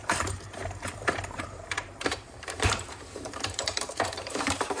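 Hand-cranked Stampin' Up! Cut & Emboss die-cutting machine feeding a plate sandwich with a steel die and cardstock through its rollers. It gives a run of irregular clicks and knocks, with one louder click about three seconds in.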